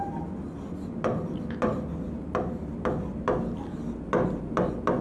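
A stylus writing on an interactive whiteboard screen: irregular sharp taps, roughly two a second, with faint scratching between them as words are handwritten.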